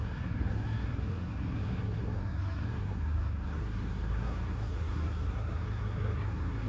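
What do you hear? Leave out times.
ATV engine running as the quad crawls over a rough, muddy forest trail, with a steady low rumble and its pitch rising and falling gently as the throttle changes.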